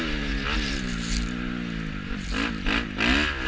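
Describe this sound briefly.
Honda motocross bike's engine heard from on the bike, the throttle opened and closed again and again so the pitch keeps climbing and dropping through the gears and corners. Scattered knocks and rattles come through as the bike hits bumps.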